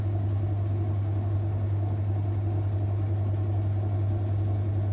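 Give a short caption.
Maytag Heritage top-load washing machine spinning its load: a steady low motor hum with an even whir above it.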